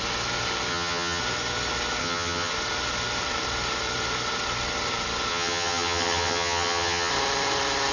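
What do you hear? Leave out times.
Cordless drill boring a roll-pin hole through the steel counter shaft nut and into the counter shaft of an International 1066 speed transmission, its motor whining steadily as it cuts. The pitch shifts as the load changes.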